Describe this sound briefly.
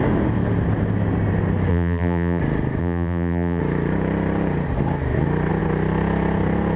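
Racing ride-on lawn mower's engine heard on board at race pace.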